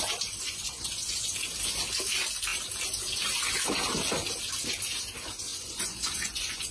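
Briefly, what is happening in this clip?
Water from a garden hose splashing through a foam fish-pump filter sponge as it is rinsed and squeezed out.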